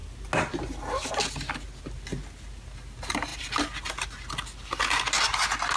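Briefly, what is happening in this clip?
Paper and cardstock rustling and scraping as the pieces are handled, slid and pressed together, with small ticks.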